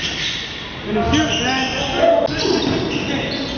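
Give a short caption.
A voice going almost without a break, echoing in a large gymnasium, over a basketball bouncing on the hardwood floor.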